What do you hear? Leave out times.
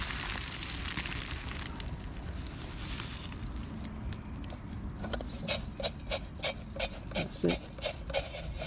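Dry vermicelli being crushed by hand and dropped into a small metal camping pot, a crackly rustling.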